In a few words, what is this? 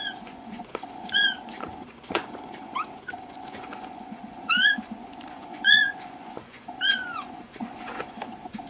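kitten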